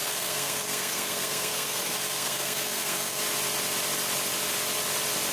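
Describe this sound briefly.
Minigun, a rotary multi-barrel machine gun, firing one long continuous burst as a dense, unbroken buzz.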